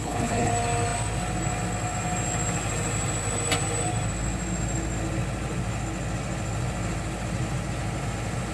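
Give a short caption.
Yutani SK045 excavator's diesel engine running steadily while it loads logs onto a trailer, with a thin high whine over the hum. Occasional sharp knocks of logs being handled come through it.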